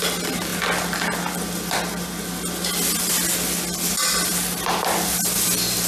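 A metal spoon scraping and clinking against a stainless steel pot and a plastic container as cooked food is spooned out, with scattered light clicks and one sharper knock about three and a half seconds in. A steady low hum runs underneath.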